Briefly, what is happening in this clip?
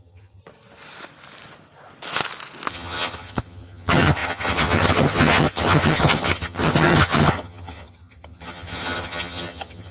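Crackling, rustling noise of leaves and twigs brushing against the phone and of dry leaf litter underfoot, coming in uneven bursts.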